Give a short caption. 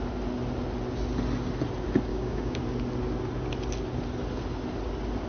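A parked passenger train's diesel engines running steadily with a low hum, while suitcase wheels roll along the platform.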